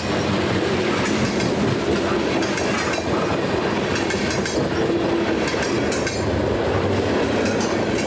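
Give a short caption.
A freight train's cars rolling past at close range: a steady loud rumble of steel wheels on rail, with the wheels clicking over the track in repeated groups as each car's trucks pass.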